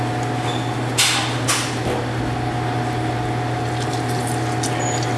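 A steady low mechanical hum throughout, with a lemon being squeezed by hand through a mesh strainer into a stainless steel bowl: two brief squirts of juice a little over a second in.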